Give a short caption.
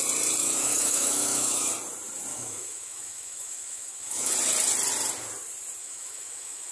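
Rain falling and rainwater pouring off a roof into a water-filled bucket, under a steady high chorus of crickets or other insects.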